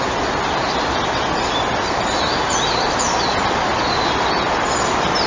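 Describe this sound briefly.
Small songbirds calling with many short, high, thin falling chirps over a steady background hiss.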